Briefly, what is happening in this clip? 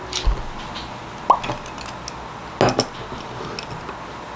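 Tabletop handling sounds while making an iced coffee in a tall glass of ice.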